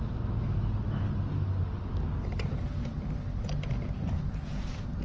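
Steady low rumble of a tram heard from inside the passenger cabin, with a few short light clicks and knocks from about two seconds in.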